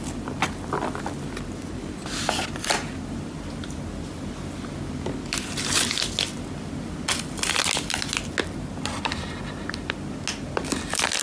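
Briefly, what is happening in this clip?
Wooden chopsticks clicking against a plastic noodle tray as they stir and lift instant yakisoba noodles, with scattered light rustles.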